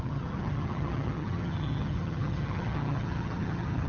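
Road traffic: a steady low engine rumble with tyre noise, getting louder over the first second.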